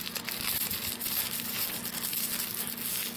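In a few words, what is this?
rustling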